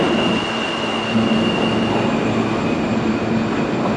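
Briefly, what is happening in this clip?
R160 subway train accelerating out of an underground station, its wheels and motors running loudly along the rails with a steady high squeal.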